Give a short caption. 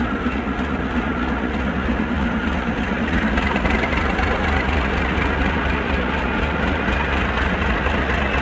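Diesel shunting locomotive engine running with a steady hum and a regular throb.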